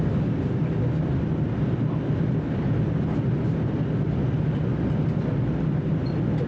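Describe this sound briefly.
Running sound inside a JR Central KiHa 75 diesel railcar under way: a steady low diesel drone mixed with wheel-on-rail noise.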